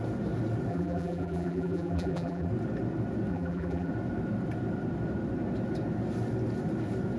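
Gas burner of a commercial wok range running at full flame, a steady roar, under a carbon-steel wok of liquid boiling hard. A metal ladle knocks lightly against the wok a few times.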